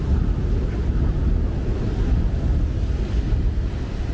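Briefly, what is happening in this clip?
Steady rain hissing with city street traffic under it.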